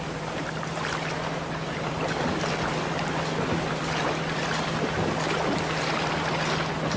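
Fishing boat at sea: a steady low engine hum under the wash and splash of water against the hull, with frequent short splashes.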